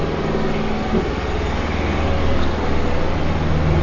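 Road traffic on a city street, with a steady low engine hum under a general traffic noise.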